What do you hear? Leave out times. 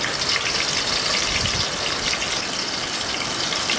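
A metal spoon clinks against a metal pot a few times, with a short ring each time.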